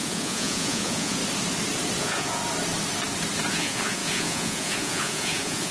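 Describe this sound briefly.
Beef burger patties sizzling on a flat-top griddle: a steady hiss.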